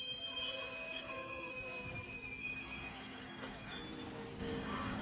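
Steel wheels of passing passenger coaches squealing on a curve: several steady high-pitched tones over the low rumble of the train, fading near the end.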